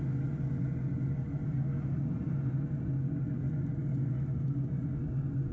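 Loud, steady motor hum with a low drone and a few steady tones above it, unchanging throughout.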